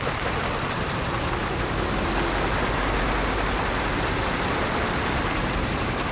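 Steady outdoor ambient noise, an even soft hiss, with a few faint high bird chirps.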